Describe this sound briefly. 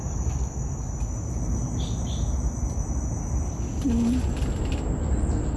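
Insects, crickets or similar, trilling in steady high-pitched tones over a low rumble.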